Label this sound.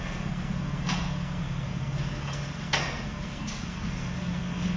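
door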